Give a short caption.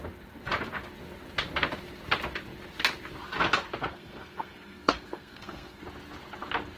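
Large paper gift bag rustling and crinkling in irregular short crackles as a person stands in it and squirms to fit, with a few light knocks.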